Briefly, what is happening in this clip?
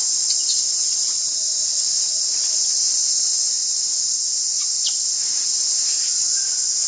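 Steady, high-pitched drone of a forest insect chorus, unbroken throughout, with a few faint clicks and rustles beneath it.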